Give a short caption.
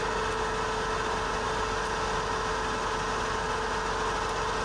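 Fire engine running steadily, a continuous mechanical hum.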